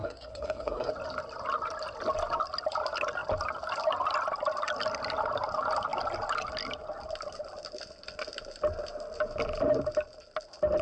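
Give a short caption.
Underwater sound.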